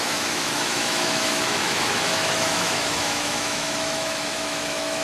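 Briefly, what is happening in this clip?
Outdoor air-conditioner condensing units running, among them a 1999 Arcoaire 3-ton unit with a Copeland scroll compressor: the steady rush of the condenser fan over a steady compressor hum.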